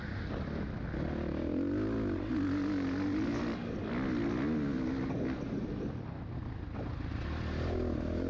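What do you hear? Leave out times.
Motocross dirt bike engine heard from an on-board camera, revving up and falling back over and over as the rider accelerates, shifts and backs off around the track.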